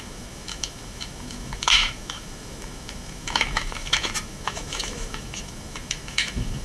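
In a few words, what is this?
cardboard box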